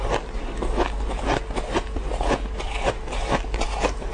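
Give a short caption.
Mouthfuls of crushed ice being chewed, a dense run of crisp crunches and crackles, along with a metal spoon scraping through the ice in its bowl.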